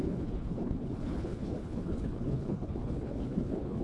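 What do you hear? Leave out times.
Steady, low wind rush buffeting a motorcycle rider's helmet microphone at road speed on a Honda Grom.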